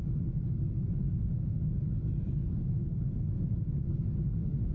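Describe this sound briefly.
Jet airliner cabin noise during the climb after take-off: a loud, steady low rumble of the engines and rushing air, heard from a window seat inside the cabin.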